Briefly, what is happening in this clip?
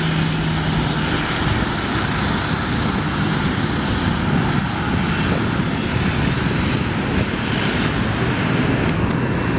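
Airplane engines running loudly, a dense hiss with a thin high whine over a low rumble.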